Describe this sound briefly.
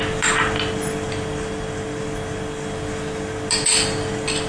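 Light clinks and taps of a spoon against a glass bowl as grated radish is scraped out into the curd.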